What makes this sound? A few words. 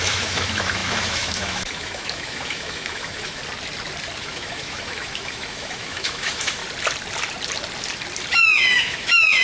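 bird call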